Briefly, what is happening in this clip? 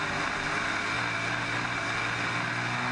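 Dirt-track modified race car's V8 engine at racing speed, heard from inside the cockpit over heavy wind and road noise. The engine note rises and falls as the car is lifted for the turns and driven hard down the straights.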